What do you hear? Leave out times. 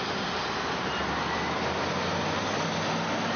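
Large wheel loader's diesel engine running hard while it lifts and carries a load of logs with its grapple, over a dense, steady mechanical din.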